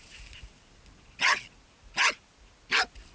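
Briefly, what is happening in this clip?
Hunting laika barking and yelping at a burrow where a marten has gone to ground, in quick high-pitched runs of short barks.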